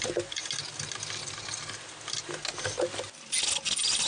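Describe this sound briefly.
Scattered knocks and clicks of walnut table parts and a framing square being shifted and set on a slab.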